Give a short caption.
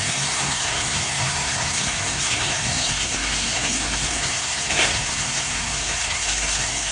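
Water falling steadily from the three spillway spouts of a wall fountain into its pool, an even splashing.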